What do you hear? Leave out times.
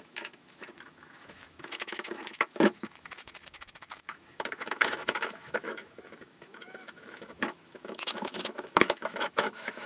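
Scattered knocks and clatters.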